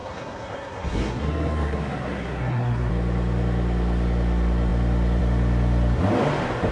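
BMW 640i's turbocharged straight-six cranked on the starter and catching after about a second and a half, with a flare of revs that drops back to a steady idle. A short blip of revs comes about six seconds in. This is the first start after the high-pressure fuel pump was replaced.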